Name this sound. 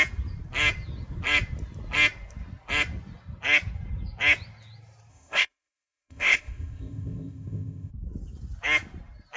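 duck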